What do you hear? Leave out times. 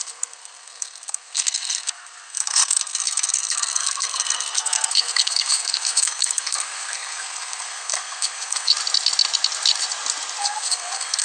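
Light clicks and taps as a four-jaw lathe chuck is adjusted with its key to centre a stainless steel shaft.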